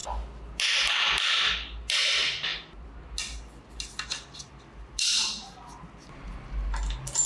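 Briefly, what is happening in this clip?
Steel gearbox gears and shafts of a Triumph Tiger Cub engine clicking and clinking as they are fitted by hand into the aluminium crankcase, with a few longer metal scrapes as parts slide into place.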